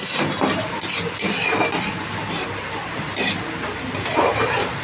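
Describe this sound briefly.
Metal spatula stirring and scraping in a kadai as whole spices (cumin seeds, bay leaf, cinnamon) fry in hot oil, with irregular short crackles and pops from the spices over a low sizzle.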